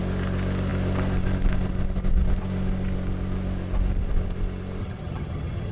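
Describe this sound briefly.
Honda Crosstour's engine idling steadily while the car is backed slowly into the carport, a low even hum that holds one pitch throughout.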